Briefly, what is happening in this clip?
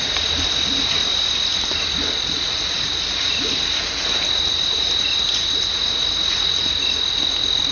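Night insect chorus: one steady high-pitched trill that never breaks.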